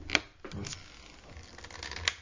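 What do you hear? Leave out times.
A Phillips screwdriver pressing and prying at the plastic trim clips of a steering wheel: scraping, with a string of sharp plastic clicks and snaps.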